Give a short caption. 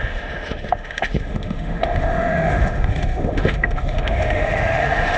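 Underwater sound through an action camera's housing: a steady, muffled low rush of water with scattered small clicks and knocks.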